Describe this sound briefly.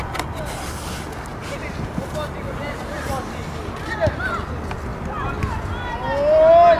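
Players and coaches shouting and calling across a football pitch during play: short, scattered calls over a steady background hum.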